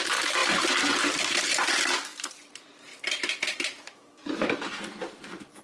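Crumbs, cracker bits, raisins and dust spilling and rattling out of a Proscenic 820S robot vacuum's plastic dustbin into a plastic wastebasket: a dense clatter for about two seconds, then two shorter rattles.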